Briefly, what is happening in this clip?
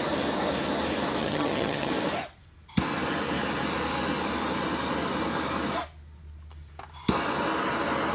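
Hand-held gas torch burning with a steady flame noise, heating cast iron to drive the moisture out before painting.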